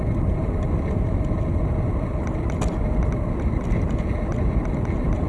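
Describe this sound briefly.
Wind rushing over the microphone and tyre noise from a bicycle rolling along a paved cycle path, with a few small clicks and rattles.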